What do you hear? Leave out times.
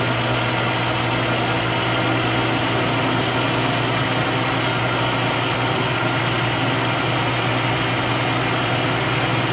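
Metal lathe running steadily under power feed, taking a light 0.010-inch skim cut along a turned, ground and polished steel shaft to check it for taper. A constant machine hum with a few held tones, unchanging throughout.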